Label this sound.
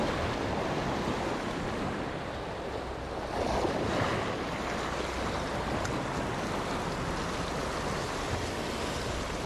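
wind and waves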